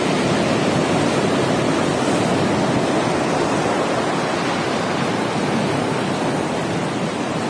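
Ocean surf breaking along the shore, heard as a steady, even rushing with no rise and fall of single waves.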